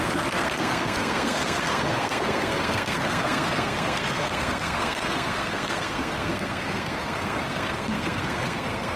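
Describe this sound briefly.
Small sea waves washing and swirling over shallow rocks at the shoreline.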